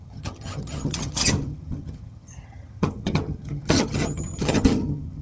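Cordless drill driving screws into an aluminium drawer runner, among a run of sharp knocks and metal clatter.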